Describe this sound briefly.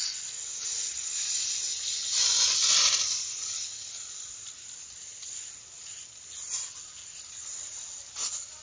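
Water from a garden hose spray wand hissing and spattering onto soil and plants in a raised bed.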